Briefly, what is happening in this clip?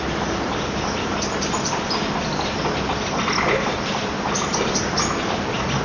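Pond-side ambience: a steady high insect drone.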